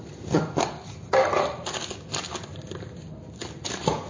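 Metal lathe accessories in plastic bags being handled and lifted out of a cardboard box: a handful of sharp knocks and clinks, the loudest a little over a second in and near the end.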